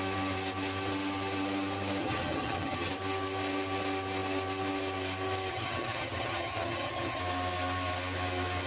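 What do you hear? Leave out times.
Dual-action (DA) orbital sander running steadily against a car fender, sanding away spray-can paint and primer to prep it for repainting. The sander's pitch wavers slightly as it is worked over the panel.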